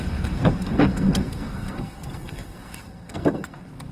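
Car interior at night: low engine and road rumble that drops away about two seconds in as the car slows, with a few knocks early on and one louder knock near the end.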